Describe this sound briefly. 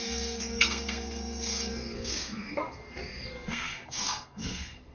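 Haas CL-1 CNC lathe turning brass bar stock under flood coolant: steady spindle hum and coolant spray hiss.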